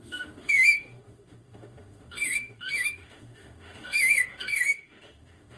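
African grey parrot giving short, shrill whistled calls, one alone and then two pairs about half a second apart.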